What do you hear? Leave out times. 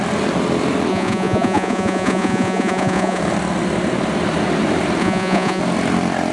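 A pack of quarter midget race cars running at speed around a small oval, their small single-cylinder engines making a continuous overlapping drone that rises and falls in pitch as the cars lap.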